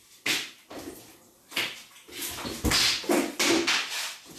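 Kitchen handling noises: a string of knocks, clatters and scrapes as a plastic bottle of drink is taken from the counter and cupboard, with one heavier thump about three seconds in.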